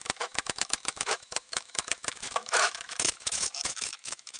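Cordless brad nailer firing in quick succession, driving brad nails through a plywood tabletop into the frame below: a rapid, irregular run of sharp clicks and snaps, several a second.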